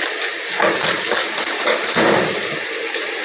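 Jiló-and-sardine fritters frying in hot oil in a pan, a steady sizzle, with a few short knocks and clicks, the loudest about two seconds in.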